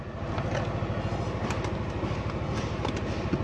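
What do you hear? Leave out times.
Yamaha NMAX scooter's single-cylinder engine idling steadily.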